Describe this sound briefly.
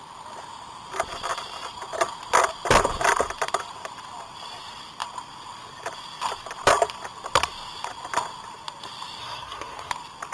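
Irregular knocks, thumps and clatter over a steady hiss.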